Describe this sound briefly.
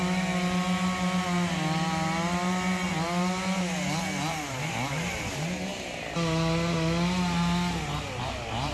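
Chainsaw running while cutting trees.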